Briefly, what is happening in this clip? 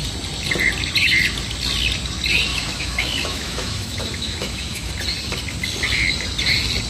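Small birds chirping and twittering on and off, in quick high calls.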